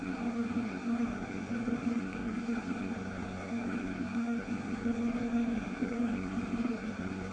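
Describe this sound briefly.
Room tone: a steady electrical hum over a soft hiss.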